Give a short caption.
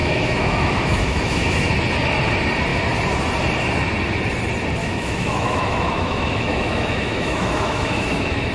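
A 16-car CR400AF-A Fuxing high-speed electric multiple unit rolling past at low speed as it pulls into the station. The dense rumble of wheels and carriages eases a little as the train slows, with faint high whining and squealing tones coming and going.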